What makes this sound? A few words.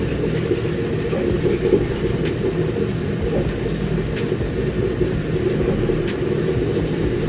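hum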